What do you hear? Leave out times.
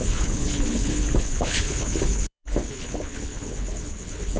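A cloth wiping marker writing off a whiteboard: a run of rubbing strokes across the board's surface.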